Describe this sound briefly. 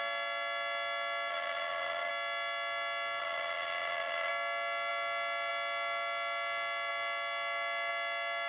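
Federal Signal 3T22 three-tone outdoor warning siren sounding the steady chord of its alert signal.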